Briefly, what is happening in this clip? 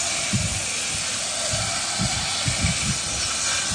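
Handheld garden-hose spray nozzle spraying water onto a small plastic toy train held over a plastic basket: a steady hiss of spray with irregular low splashing thuds.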